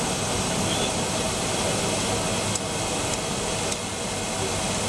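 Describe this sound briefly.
Boeing 767-300ER's jet engines running at idle, heard from inside the cabin over the wing while the airliner taxis after landing: a steady engine hum and rush of air.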